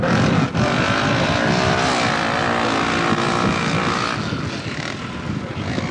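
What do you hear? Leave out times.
Speedway bike's single-cylinder methanol engine running rough.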